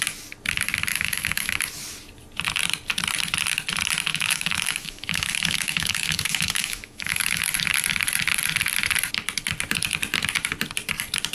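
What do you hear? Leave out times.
Fast typing on mechanical keyboards fitted with factory-lubed YUNZII Milk linear switches, with short pauses.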